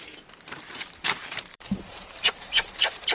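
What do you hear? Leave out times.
A metal wok clanks as it is set down on stones.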